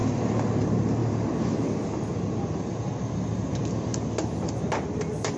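Steady low roar of a roadside food stall, then a few sharp clinks and knocks in the last two seconds, like metal utensils being handled.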